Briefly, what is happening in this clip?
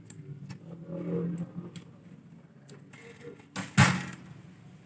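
Fingers handling the slackened strings and nut of a Squier bass: faint rubbing and small clicks.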